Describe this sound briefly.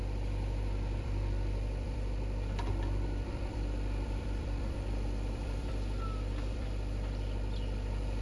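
JCB 3DX backhoe loader's diesel engine running steadily while its rear backhoe arm digs, with a few short sharp knocks.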